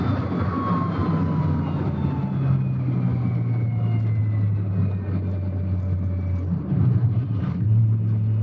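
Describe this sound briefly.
VW Golf 3's VR6 single-turbo engine pulling at motorway speed, heard inside the cabin over steady road and wind noise.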